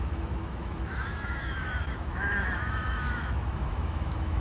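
A bird calling twice, two drawn-out wavering calls of about a second each, over a steady low background rumble.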